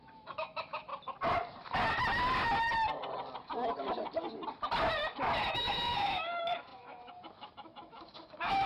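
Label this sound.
rooster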